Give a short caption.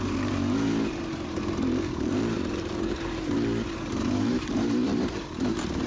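Dual-sport dirt bike engine running under way, its pitch rising and falling again and again as the throttle is worked on and off, with clattering along the way.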